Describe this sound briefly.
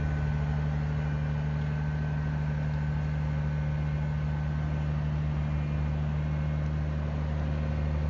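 Sugar cane harvester's diesel engine running steadily at idle.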